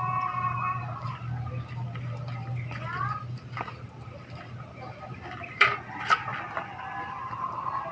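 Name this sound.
voices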